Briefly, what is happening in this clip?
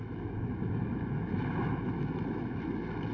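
Sea waves surging and breaking against a rocky shore.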